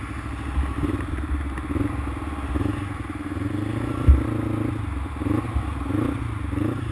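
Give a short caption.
Sport motorcycle engine heard from the rider's position with wind on the microphone.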